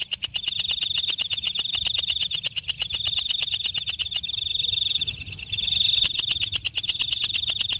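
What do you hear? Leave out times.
A katydid (walang kecek, a leaf-mimicking bush cricket) stridulating loudly.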